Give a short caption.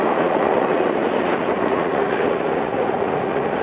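Freight train of tank cars and covered hoppers rolling past, a steady loud noise of steel wheels on the rails.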